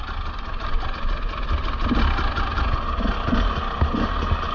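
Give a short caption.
Husqvarna TE 300i two-stroke enduro engine running at low revs.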